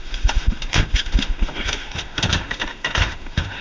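A freshly landed saithe thrashing on the boat's deck: rapid, irregular slaps and knocks.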